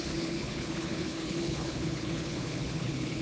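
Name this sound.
jet engine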